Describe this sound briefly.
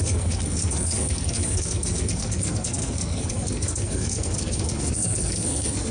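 Many hummingbirds at feeders.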